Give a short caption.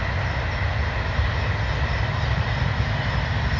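Freight train of flat wagons hauled by two electric locomotives, passing at a distance.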